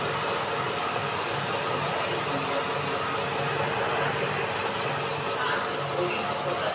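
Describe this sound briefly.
Fan oven running, its convection fan giving a steady mechanical hum while food bakes inside.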